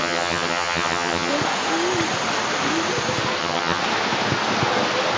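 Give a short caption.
Steady rushing hiss of water, even and unbroken.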